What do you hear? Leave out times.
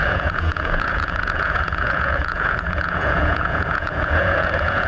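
IMCA Modified dirt-track race car's V8 engine running hard at racing speed, heard from inside the cockpit. The sound is loud and steady, with only small shifts in pitch.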